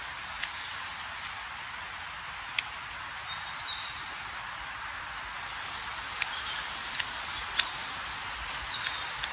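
Small birds chirping, with short high calls, some falling in pitch, over a steady outdoor hiss and a low rumble of wind on the microphone. Scattered sharp clicks run through it.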